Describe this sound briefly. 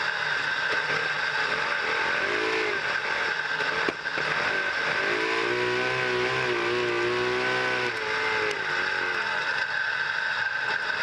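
Superstock speedway race car's engine heard close up from an onboard camera inside the car, running hard under a constant loud din of engine, wind and tyre noise. The engine note swells and drops in repeated waves as the car laps the dirt oval.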